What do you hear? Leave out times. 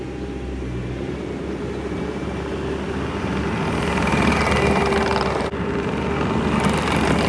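Bobcat T650 compact track loader's diesel engine running as the machine drives about.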